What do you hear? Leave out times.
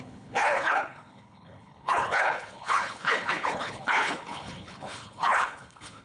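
Corgis barking.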